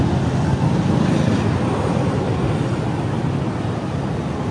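Steady background rumble and hiss with no distinct events, of the kind road traffic makes.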